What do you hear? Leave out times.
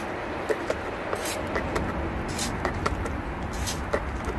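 Small wire brush scrubbing a grimy bonnet latch mechanism, cleaning off old grease and dirt that had made it stiff.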